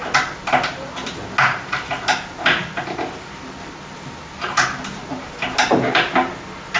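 Birch cabinet parts knocking and clicking as they are handled and fitted together by hand: a dozen or so short, irregular wooden knocks in two clusters.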